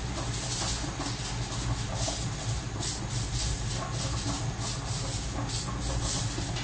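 A handheld seasoning shaker shaken over a pot, its granules rattling in quick, even shakes about twice a second.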